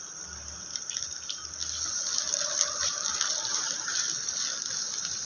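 A soft thump as sliced carrots are tipped into the hot pan, then a steady sizzle of vegetables frying in oil in a non-stick pan, getting louder about one and a half seconds in, with light scraping and ticking from a spatula stirring them.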